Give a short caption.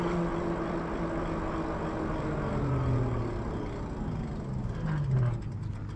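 Ebike's electric motor whining under road and wind noise, its pitch rising and falling with speed.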